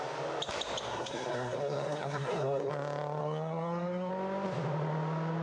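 Ford Focus WRC rally car's turbocharged four-cylinder engine at full throttle as the car passes. The engine note climbs steadily, then drops sharply on an upshift a little before the end. A few sharp cracks come about half a second in.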